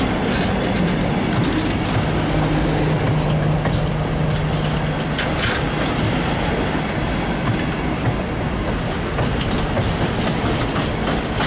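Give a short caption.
Passenger coaches of a long-distance train rolling past close by at speed: a steady loud rumble and hiss of wheels on rails, with wheel clicks throughout.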